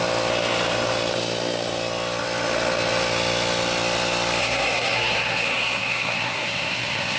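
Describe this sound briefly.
HyperTough portable tire inflator switched on and running steadily while pumping up a car tire, loud, with a steady pitched hum.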